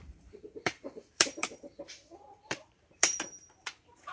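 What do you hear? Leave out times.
Machete blade chopping a hand-held cassava stem into planting cuttings: a long, irregular series of sharp cuts, some leaving a short high metallic ring.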